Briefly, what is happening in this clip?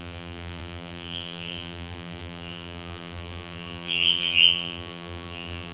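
Kingfisher nestlings chirping: many faint, short, high chirps, with a few louder buzzy bursts of chirping.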